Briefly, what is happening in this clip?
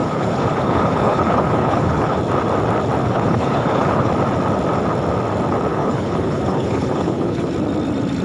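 Motorcycle engine running while riding, mixed with steady road and wind noise.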